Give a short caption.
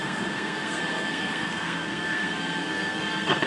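Dornier 328 turboprop engines heard inside the cabin while the aircraft taxis: a steady whine with a high tone over a rushing noise.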